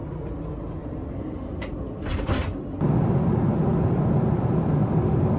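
Steady airliner cabin noise of a Boeing 767-400 in cruise, first muffled inside the lavatory with a few clacks of the lavatory door and latch about two seconds in. About three seconds in it cuts to the louder, steady rush of the cabin by a window seat.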